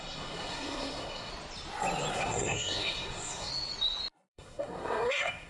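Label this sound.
cat and hamster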